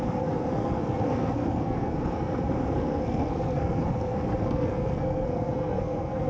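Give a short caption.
Motorcycle engine running at road speed with wind rushing over the microphone.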